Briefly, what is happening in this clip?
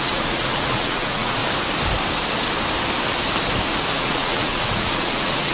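Water gushing out of a concrete outlet and churning white into a river pool: a steady rushing hiss.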